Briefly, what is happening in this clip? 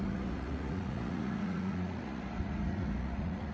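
Pickup truck engine running steadily under heavy load as it tows a gooseneck flatbed trailer carrying a semi tractor, with a low, even drone throughout.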